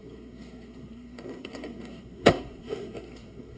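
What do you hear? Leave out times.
Kitchen handling sounds as a refrigerator is opened and an item taken out and the door shut: a few sharp clicks and knocks.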